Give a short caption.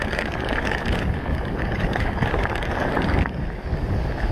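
Bicycle riding over a rough dirt trail, heard from an action camera on the rider: a steady rush of wind on the microphone mixed with constant rattling and knocks from the bike over the bumpy ground.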